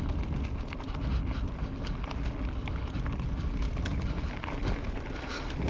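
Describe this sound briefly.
Specialized Levo electric mountain bike ridden along a dirt singletrack. The mid-drive motor gives a steady hum under constant wind noise on the microphone, with clicks and rattles from the bike over the rough trail.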